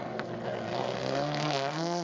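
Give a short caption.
Rally car engine running at high revs through a corner.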